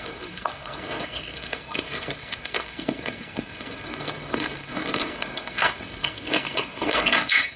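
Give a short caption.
Close-miked mouth sounds of eating fried chicken and green papaya salad: wet chewing and smacking with many small sharp clicks and crunchy bites.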